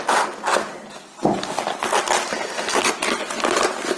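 Plastic courier mailer being slit with a Victorinox Swiss Army knife and pulled open by hand: irregular crinkling of the plastic film.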